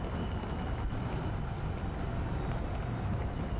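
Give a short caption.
A Siemens Combino tram moving along the platform, heard as a steady low rumble of tram and street noise.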